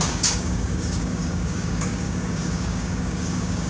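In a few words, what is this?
truck bed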